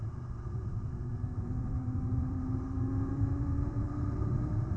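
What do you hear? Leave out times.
Sport motorcycle riding at road speed: a steady rush of wind on the microphone, with the engine note underneath.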